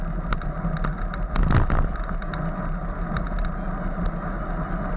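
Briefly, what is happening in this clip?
Steady wind and road noise on a bike-mounted camera's microphone as the bike pulls away from a stop and rides along in traffic.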